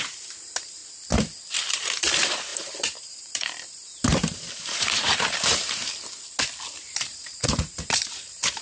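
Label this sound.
chopping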